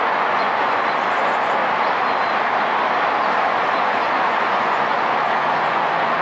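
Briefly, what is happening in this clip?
Steady outdoor background rush with no distinct events, holding an even level throughout.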